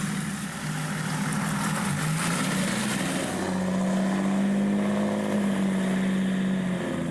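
BMW X5 (E53) 3.0d straight-six turbodiesel driving off. Its engine note rises about one and a half seconds in, holds steady, then falls away near the end.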